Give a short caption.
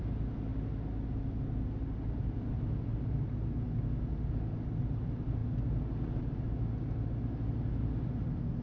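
Steady low drone of a car's engine and tyres heard from inside the cabin while driving on a snowy road.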